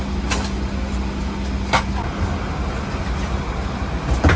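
Boeing 757 cabin at the gate during boarding: a steady low hum of the cabin air, with a few short sharp knocks, the loudest about two seconds in and near the end.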